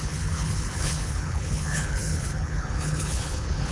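Steady low rumble of wind buffeting the microphone, with a faint wavering high call heard briefly about two seconds in.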